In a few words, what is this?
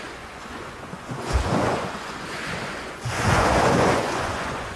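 ocean waves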